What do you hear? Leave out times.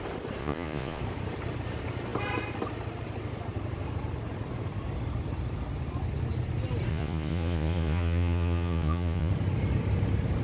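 Street traffic noise.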